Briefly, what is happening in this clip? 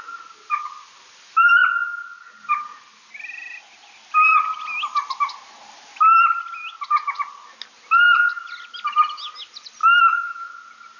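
Pygmy owl singing.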